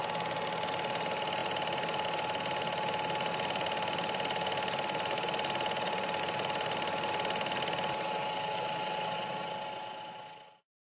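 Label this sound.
machine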